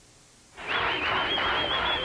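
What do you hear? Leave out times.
Studio audience cheering and clapping.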